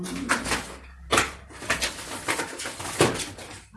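Scattered clicks, knocks and rustles of objects being handled and moved off-camera while someone searches for a product, with the sharpest knocks about one and a half seconds in and again near the three-second mark.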